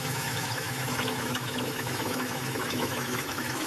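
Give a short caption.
Water rushing steadily from a braided stainless faucet supply hose into a plastic bucket already holding water: the supply line is being flushed to clear out scale and debris.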